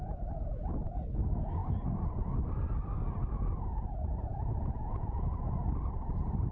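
Wind buffeting the camera microphone: a heavy, continuous rumble with a wavering higher tone that rises and falls over it.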